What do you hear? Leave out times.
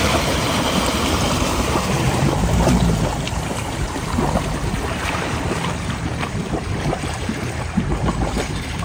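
A vehicle driving through deep floodwater.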